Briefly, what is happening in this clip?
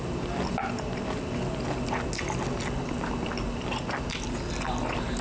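Close-up chewing of a mouthful of grilled pork-neck nam tok salad, with frequent irregular crunches and wet mouth clicks, over a low steady hum.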